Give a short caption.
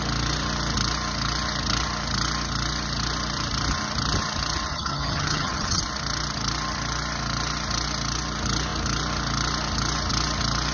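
Small engine running steadily at a constant speed, with light knocks scattered over it.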